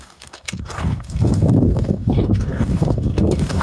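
Dog lapping water from a stock tank, a quick run of splashy laps that starts about a second in.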